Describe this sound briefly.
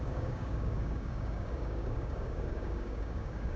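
Car driving steadily along a gravel road: a constant low rumble of engine and tyres on gravel.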